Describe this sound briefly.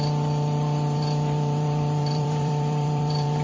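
Sunnen CV616 vertical honing machine running a hone in a small-block Chevy cylinder bore.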